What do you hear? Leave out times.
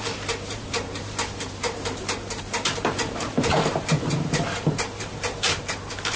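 Hands scooping minced raw tuna out of a plastic food-processor bowl and patting it into patties, with scattered soft taps and clicks of the bowl and hands on the counter.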